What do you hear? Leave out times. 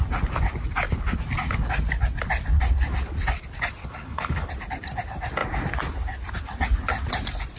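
Jack Russell terrier panting on a walk, faint, amid light ticks.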